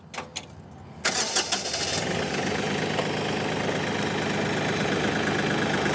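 Kioti compact tractor's diesel engine being started: a few light clicks, then about a second in it cranks and catches, and settles into a steady run.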